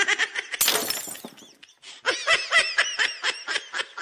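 A man laughing in quick bursts, with a brief crash-like noise about a second in, then a second run of high-pitched laughter from about two seconds.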